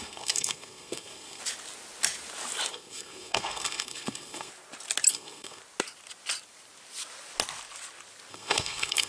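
Wood being chopped or split: about eight sharp knocks at uneven intervals, two of them much louder than the rest.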